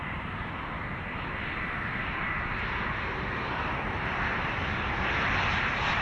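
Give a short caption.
Jet airliner's engines growing steadily louder as the aircraft comes closer.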